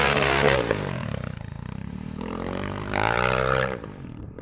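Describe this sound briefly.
Off-road rally motorcycles passing one after another, their engines revving up and down as they go by. The first pass cuts off abruptly and the third fades away.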